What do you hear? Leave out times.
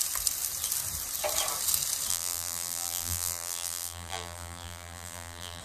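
Lamb intestines (kokoreç) sizzling over a wood fire, with a steady hiss and scattered crackles.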